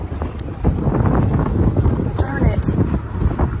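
Wind buffeting the microphone on a small motorboat under way, with the boat's motor and the water rushing past underneath, the gusts rising and falling.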